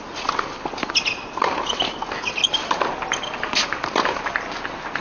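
Scattered sharp knocks from tennis play on a hard court: racket strikes, ball bounces and footsteps. The loudest knock comes about one and a half seconds in.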